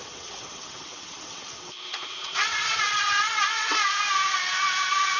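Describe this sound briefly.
MIG welder arc crackling and buzzing as a patch is welded into the sheet-metal lower quarter panel of a 1973 Plymouth Duster.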